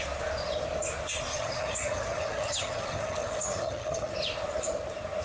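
Small songbirds chirping from a bird video played on a tablet's speaker: a quick, irregular run of short, falling chirps, several a second, over a faint steady hum.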